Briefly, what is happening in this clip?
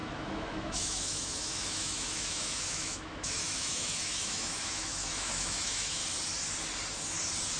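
Air spray gun spraying clear coat.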